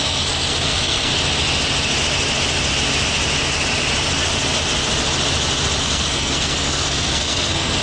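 Steady cabin noise of a Robinson R44 helicopter in cruise flight: the six-cylinder piston engine and rotor drone, with the rush of air over the cabin, heard from inside the cabin.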